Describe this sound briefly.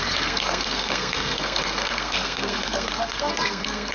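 Audience applauding, with individual claps standing out and people's voices talking through it.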